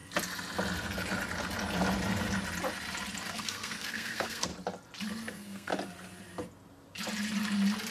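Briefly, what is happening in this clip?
Micro Boats toy speedboats' tiny propellers churning and splashing water as they run around a plastic water track, with frequent light clicks and knocks of plastic throughout.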